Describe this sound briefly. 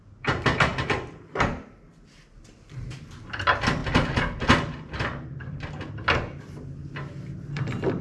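Sheet-metal panels for an HVAC duct plenum clanking and rattling on a manual sheet-metal bending brake as they are slid in, clamped and bent, in several separate bursts of metal clatter.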